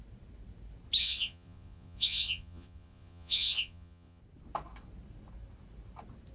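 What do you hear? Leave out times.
Goldfinch × canary hybrid (mule) giving short, sharp high-pitched chirps.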